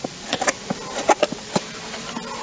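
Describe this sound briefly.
Knife slicing raw salmon on a plastic cutting board, its blade tapping the board in short, sharp clicks, several in quick pairs.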